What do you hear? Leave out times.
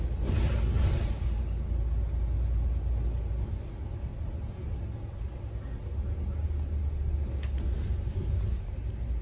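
Bus engine running as the bus drives, heard from inside the cabin.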